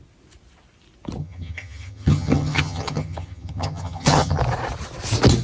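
Handling noise from the recording camera being picked up and moved: a string of irregular rustles, clicks and bumps, with two sharp knocks in the second half.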